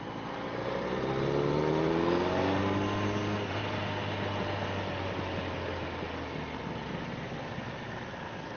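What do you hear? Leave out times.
Vehicle engine running under a steady rush of road and wind noise.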